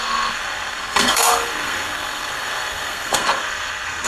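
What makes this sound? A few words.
milling machine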